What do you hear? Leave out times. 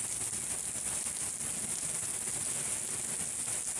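Very heavy rain pouring onto a lawn and wet pavement.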